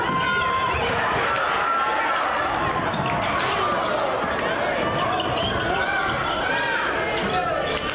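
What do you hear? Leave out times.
Basketball game sound in a gym: a ball dribbling on a hardwood court among crowd chatter and shouting voices.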